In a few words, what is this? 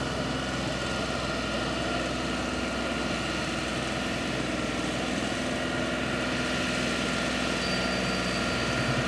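tractor engine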